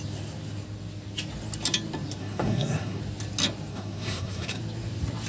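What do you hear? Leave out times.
New brake pads and their metal shims being pushed by hand into a disc brake caliper bracket: scattered light metallic clicks and taps at irregular intervals, over a steady low hum.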